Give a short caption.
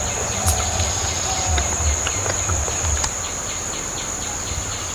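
Outdoor insect chorus holding one steady high-pitched trill.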